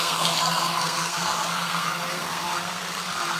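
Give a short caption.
Remote-control boat's motor running with a steady hum over rushing, spraying water as the boat drives across the lake.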